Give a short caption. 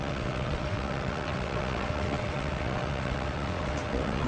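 Steady, loud machinery drone with a strong low hum and several steady tones around a parked Boeing 737-800 freighter.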